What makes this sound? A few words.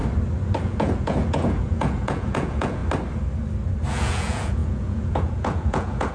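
hammer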